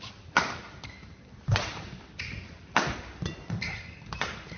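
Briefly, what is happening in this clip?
Badminton rally.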